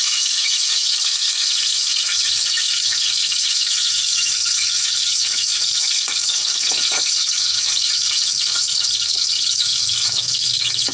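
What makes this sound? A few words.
frying oil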